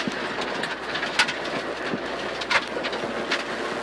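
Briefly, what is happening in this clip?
Rally car's engine running hard, heard from inside the cabin over a steady rumble of tyre and gravel noise. Sharp ticks of stones striking the car are scattered throughout.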